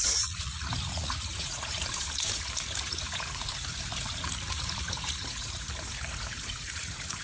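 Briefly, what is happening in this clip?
Small woodland stream trickling softly and steadily.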